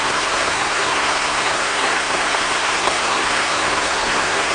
Soundscapes > Nature
Small stream close-up
Small stream flowing on the island of Ikaria, Greece. Calming and relaxing.
babbling, brook, calming, flowing, relaxing, stream